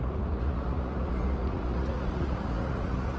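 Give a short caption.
Steady wind rumble on the microphone of a camera riding on a moving electric scooter, over street traffic noise.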